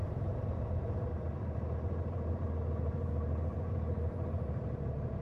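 Volvo semi truck's diesel engine running steadily, heard from inside the cab as a low rumble and hum.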